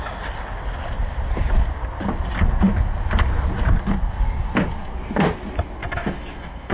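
Irregular knocks and clicks of footsteps and a handheld camera rig being handled, over a low rumble of handling noise, as a door handle is worked and the door opened around the middle; the loudest knock comes about five seconds in.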